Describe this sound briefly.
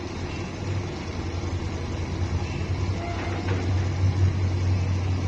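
A pot of lentil soup with kubba simmering on the stove, under a steady low hum and hiss.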